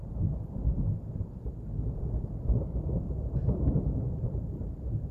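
Rolling thunder: a long, low, uneven rumble that swells about three to four seconds in and then eases off.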